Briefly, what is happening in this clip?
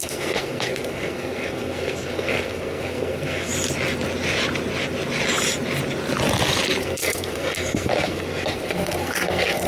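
Close-miked biting and crunching of chalky white cornstarch chunks, with crumbling and chewing clicks.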